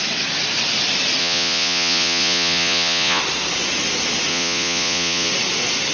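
Pressure-washer jet hissing as it sprays the foam-covered car body and wet floor. The hiss is steady, softening a little in the middle and growing louder and brighter near the end as the jet moves.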